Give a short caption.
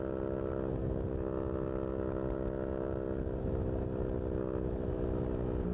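Yamaha Y15ZR 150cc single-cylinder four-stroke engine running through a YYPANG SD3 aftermarket exhaust while riding.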